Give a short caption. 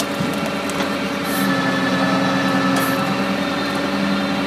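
Tractor engine running steadily to drive a Stanley Logger firewood processor, with sharp knocks and cracks as the guillotine splits hardwood logs and the split pieces clatter down the metal chute.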